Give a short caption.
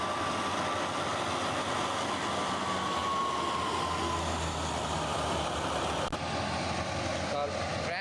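Tractor-powered wheat thresher running steadily while threshing wheat.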